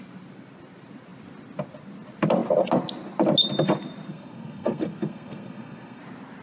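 Clicks and knocks of a plastic prototype tire-valve finder being pushed by hand into the access hole of a Cirrus aircraft's wheel fairing, loudest in a quick cluster about two to three and a half seconds in, with a short high-pitched tone near the middle and a few lighter knocks after.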